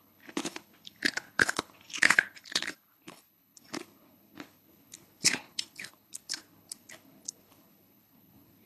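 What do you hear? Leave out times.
Close-miked chewing of juicy mandarin segments.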